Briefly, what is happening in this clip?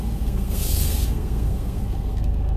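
Truck diesel engines running with a steady low rumble.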